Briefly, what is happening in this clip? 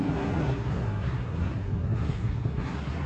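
Motocross bike engines racing on the track, revving up and down as the riders work the throttle.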